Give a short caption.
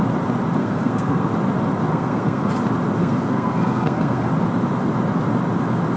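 Steady cabin noise of a Boeing 777-300ER in flight: the constant rush of airflow and GE90 engines heard from a window seat.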